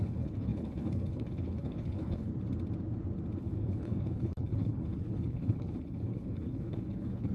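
Steady low engine and road rumble of a Toyota car driving, heard from inside the cabin.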